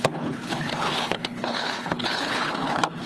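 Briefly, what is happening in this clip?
A plastic ruler edge scraped in several strokes along folded two-ply hospital drape fabric, pressing a sharp crease into it, with a steady low hum underneath.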